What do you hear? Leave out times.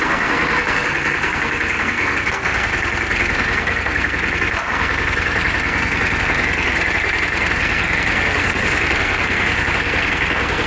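Piaggio Ape Auto DX's single-cylinder 400cc direct-injection diesel engine idling steadily, a very noisy diesel clatter.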